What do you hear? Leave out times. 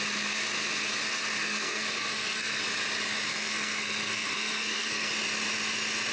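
Oster 10-speed blender motor switched on and blending chopped apples into juice, a steady whir.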